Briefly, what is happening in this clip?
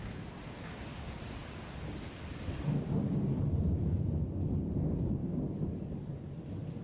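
Steady rain falling on wet pavement with rolling thunder.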